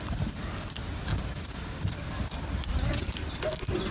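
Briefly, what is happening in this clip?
Hands squishing and smearing thick spice paste onto raw trigger fish pieces in a clay pot: soft wet clicks and squelches throughout. A bird calls in the background with short low notes, several times.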